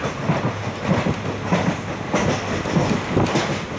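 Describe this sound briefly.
Passenger train running, heard from inside a carriage at a barred open window: steady rumble and rushing air, with the clickety-clack of wheels over rail joints.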